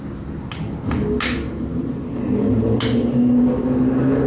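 Three sharp clicks of the oil filter cover being handled and pressed into place by hand on a KTM 790 Duke engine's crankcase, over a low hum that grows louder about halfway through.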